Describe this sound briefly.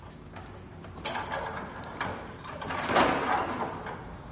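Plastic front bumper cover of a Dodge Charger scraping and knocking against the car's front end as it is pushed and slid into place by hand. The scraping comes in a few strokes.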